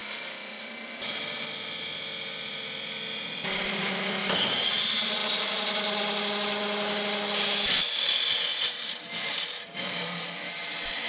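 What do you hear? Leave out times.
Wood lathe running while a gouge cuts and sandpaper rubs the spinning blank: a noisy cutting and rubbing sound over a steady motor hum. The sound changes abruptly many times as the clips cut from one stage of the turning to the next.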